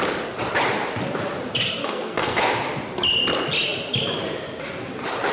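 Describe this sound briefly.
Squash rally: the ball struck by rackets and hitting the court walls in an irregular run of sharp knocks and thuds, ringing in the hall.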